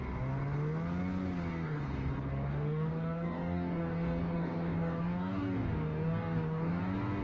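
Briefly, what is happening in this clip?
Snowmobile engine running under way, its pitch holding steady for stretches and rising and falling with the throttle.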